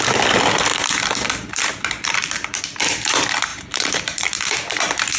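Plastic Cadbury Gems candy packet crinkling as it is handled and pulled open by hand, in irregular sharp crackles, thickest at first with brief lulls about two and four seconds in.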